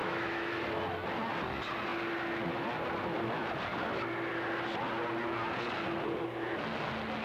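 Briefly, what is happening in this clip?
CB radio receiving on channel 6 (27.025 MHz).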